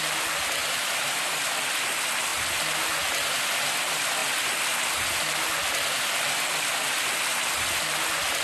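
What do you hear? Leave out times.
Waterfall spilling down a rock face.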